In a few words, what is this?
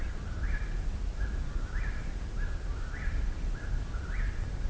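whip-poor-will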